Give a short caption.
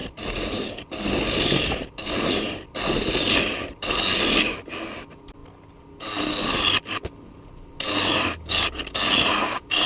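Turning gouge cutting into a spinning silver maple bowl blank on a wood lathe: a rough scraping rush of shavings coming off in many short, quick bursts.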